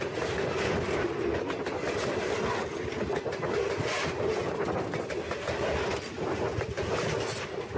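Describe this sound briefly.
Freight cars passing directly over a microphone set between the rails: steel wheels rumbling and clattering on the track, with a steady droning tone under the clatter.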